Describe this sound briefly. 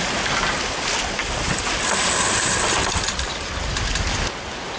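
Wind and rushing water around a sailboat under way.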